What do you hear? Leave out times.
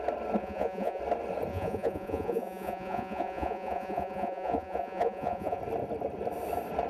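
Underwater wet stick welding on a steel pile: the arc crackles and buzzes steadily through the water.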